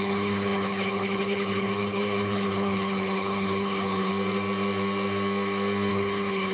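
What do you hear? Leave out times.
A tricopter's electric motors and propellers buzzing steadily in flight, picked up by the onboard camera.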